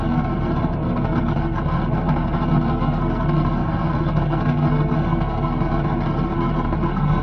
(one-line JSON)
{"title": "Capital Metro - Freeride", "date": "2021-01-27 12:57:00", "description": "Bunch of rattling\nJrF Contact Mic taped to city bus seat. Recorded to 633.", "latitude": "30.26", "longitude": "-97.71", "altitude": "148", "timezone": "America/Chicago"}